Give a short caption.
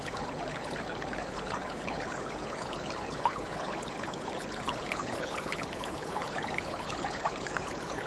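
Whitewater river rapids rushing steadily over rocks, a constant roar of water with small splashes scattered through it.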